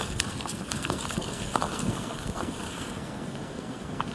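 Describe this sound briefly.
Wind buffeting the microphone over the rush of a shallow creek, with scattered splashes from a hooked steelhead thrashing at the surface near the angler's feet.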